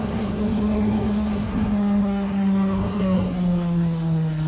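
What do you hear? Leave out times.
Kawasaki Z900 inline-four motorcycle engine through an Ixil SX1 full aftermarket exhaust, under way. The engine note sinks slowly as the revs drop off.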